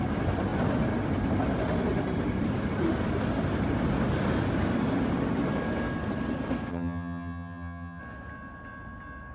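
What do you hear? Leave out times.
Long freight train of autorack cars rolling past, with a steady rumble and clatter of wheels on rails.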